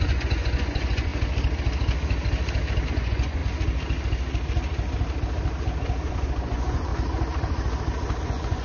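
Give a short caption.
Tractor engine running steadily at idle with a mounted crop sprayer, an even low engine sound that does not change.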